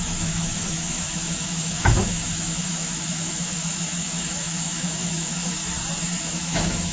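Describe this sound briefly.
A steam saddle-tank locomotive and its train running along the track: a steady low rumble under a constant hiss.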